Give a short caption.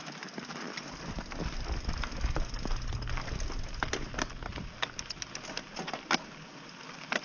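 Scott Spark mountain bike rolling along a dry dirt singletrack: tyre noise on loose dirt and gravel with many sharp irregular clicks and rattles from the bike over the bumps.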